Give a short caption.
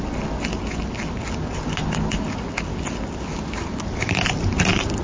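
Prairie dog biting and chewing into a whole ear of corn in its green husk: scattered sharp crunches, bunched in a few short clusters, over a low steady hum.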